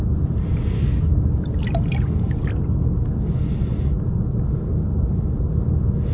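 Water splashing and sloshing in a few short bursts as a sturgeon is held by the tail at the surface beside the boat, over a steady low rumble.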